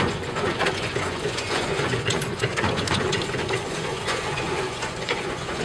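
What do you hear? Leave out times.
Small open utility vehicle driving over rough grassy ground: its motor runs steadily while the body and roof rattle and knock over the bumps.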